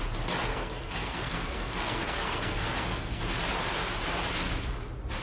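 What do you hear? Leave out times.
Packaging wrapper rustling and crinkling as it is pulled open by hand.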